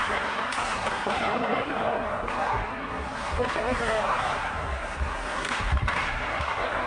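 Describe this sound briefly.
Ice hockey game heard from the stands: indistinct spectator voices over the rink's steady background noise.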